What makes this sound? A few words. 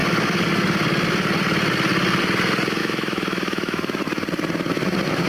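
motorcycle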